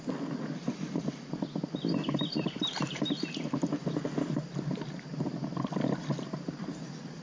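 Spinning reel being cranked to retrieve a spinner lure, a quick irregular rattle of clicks. A bird calls a short series of high, falling notes about two seconds in.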